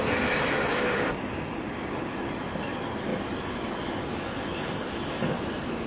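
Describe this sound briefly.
An engine drones steadily.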